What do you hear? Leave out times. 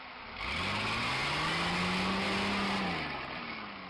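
Nissan Patrol Y60's 4.2-litre straight-six diesel idling.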